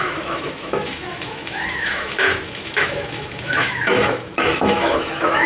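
Whole spices (bay leaf, cinnamon, cardamom) frying in melted butter in a metal pan, sizzling, while a wooden slotted spatula stirs and scrapes across the pan. Several sharp knocks of the spatula against the pan ring out, loudest about two seconds in and again around three and a half to four and a half seconds in.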